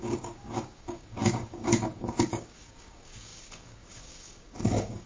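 Scissors snipping through a strip of stiff collar interfacing (collar gum): a run of quick cuts over the first two and a half seconds, then a few more near the end.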